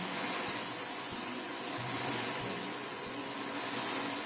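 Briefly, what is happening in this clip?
Airbrush spraying pearl paint in a continuous hiss over a steady background hum.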